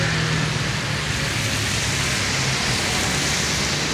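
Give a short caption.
Cars and motorcycles passing through a rain-soaked intersection.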